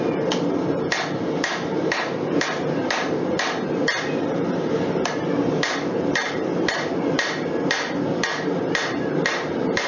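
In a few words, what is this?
hammer on anvil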